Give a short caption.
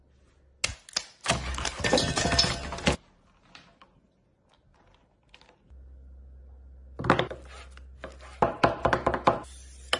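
Food-preparation sounds from a series of short clips: knocks, cracks and quick taps of a knife and food on a plastic cutting board as raw poultry is cut, with stretches of crackling and hiss between them.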